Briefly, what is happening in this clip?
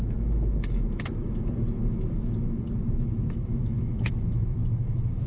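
Alfa Romeo Giulietta 1.75 TBi turbocharged four-cylinder heard from inside the cabin while driving, a steady engine hum over tyre and road noise.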